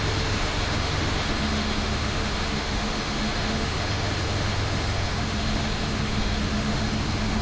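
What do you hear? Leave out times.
1993 Ford F-150 SVT Lightning's 5.8-litre V8 idling steadily.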